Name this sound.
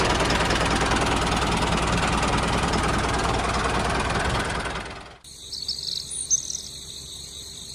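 tractor engine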